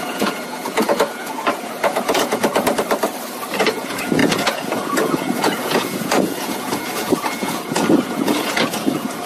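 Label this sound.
vegetation clearing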